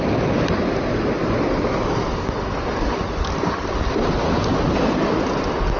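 Wind buffeting the microphone over the steady wash of sea surf, with a few faint small clicks.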